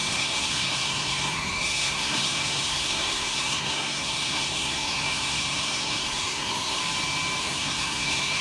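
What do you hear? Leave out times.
CNC diamond wire saw running, its water-cooled wire cutting through a granite block.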